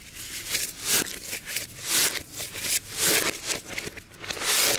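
Tissue paper being unwrapped and crumpled by hand: a run of sharp paper crinkles and rustles, about five or six louder ones at uneven intervals.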